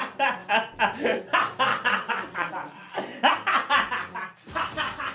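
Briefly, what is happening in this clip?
A man laughing hard and long, a rapid string of 'ha' pulses broken by a few short pauses for breath.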